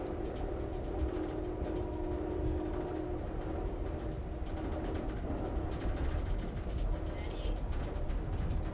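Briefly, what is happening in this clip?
Steady running noise inside a moving Amtrak passenger train: a low rumble from the wheels on the rails under a steady hum.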